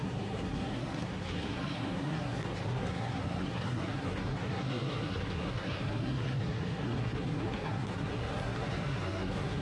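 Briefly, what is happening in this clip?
Nissan Titan pickup's engine running steadily as the truck slowly backs up toward a trailer hitch.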